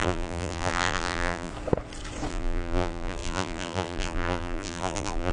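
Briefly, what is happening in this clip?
Close-up crunching and chewing of matcha-powdered ice, a dense run of crackly bites and crunches, over a steady low hum.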